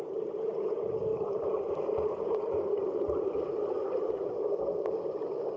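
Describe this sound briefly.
Swimming-pool water heard by a submerged microphone: a steady, muffled churning with dull knocks from swimmers moving through the water.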